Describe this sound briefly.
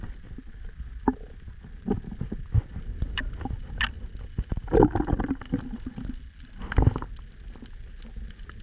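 Underwater ambience on a coral reef, heard through a camera housing.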